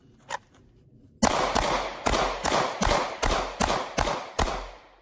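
Nine pistol shots from a SIG Sauer P320, fired in an even, rapid string at about two and a half shots a second, starting about a second in. The last shot's echo dies away about a second later.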